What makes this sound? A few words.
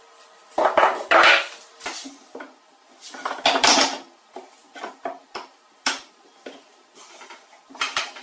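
hatchet and lathe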